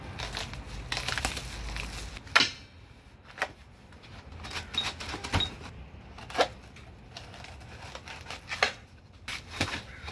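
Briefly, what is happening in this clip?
Steel parts and hardware of a 6-ton hydraulic shop press being handled and set down in its cardboard box.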